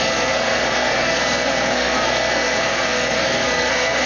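Small Harbor Freight Storm Cat two-stroke portable generator running steadily, an even engine buzz with no change in speed.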